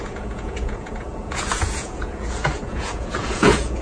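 Handling noise from a plastic item being picked up and moved around: scattered light clicks and rustles, with one sharper knock near the end.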